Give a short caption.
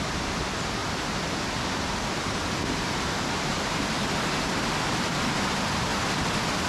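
Waterfall cascade.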